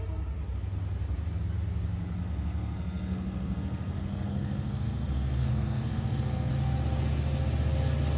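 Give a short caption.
Long Island Rail Road DE30AC diesel locomotive 408 running with a steady low drone.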